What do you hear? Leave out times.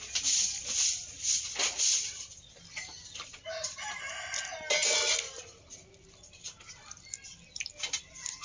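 Close-up crunchy chewing of fried dried fish (bulad) and rice, a rapid run of crisp clicks.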